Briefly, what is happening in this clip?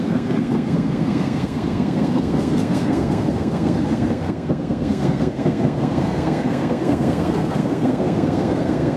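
A long freight train of tank cars, covered hoppers and boxcars rolling past close by, a steady loud rumble of wheels on rails.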